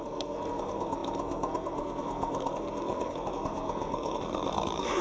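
Two-stroke KTM dirt bike engine running at a steady pitch, held at an even speed while riding.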